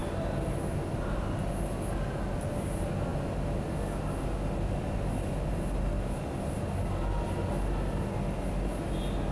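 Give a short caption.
A steady low rumble.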